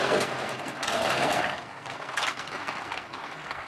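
Battery-powered plastic toy trains running on plastic track: a continuous rattling clatter of gears and wheels, with a few sharp clicks.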